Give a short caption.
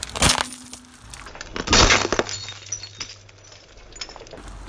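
Glass coffee jar crushed under a car tyre.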